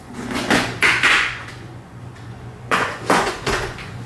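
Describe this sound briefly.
Motorcycle helmet being picked up and handled.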